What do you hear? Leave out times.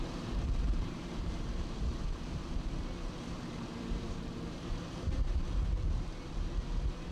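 Heavy farm machinery running.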